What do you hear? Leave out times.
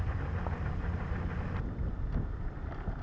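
Wind rumbling on a GoPro's microphone on a fishing kayak.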